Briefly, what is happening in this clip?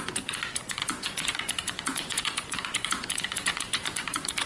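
Continuous fast typing on a NuPhy Air96 low-profile mechanical keyboard, first on Gateron Blue 2.0 clicky switches.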